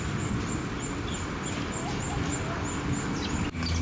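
Outdoor wetland ambience: a faint, high-pitched chirp repeats about three times a second over a low, uneven rumble. A low steady hum starts suddenly near the end.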